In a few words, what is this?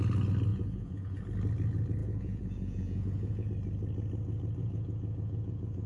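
truck engine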